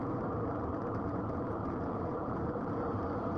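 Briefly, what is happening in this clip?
Steady rush of wind and tyre-on-road noise picked up by a camera mounted on a moving road bike.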